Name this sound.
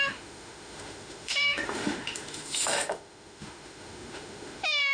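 cat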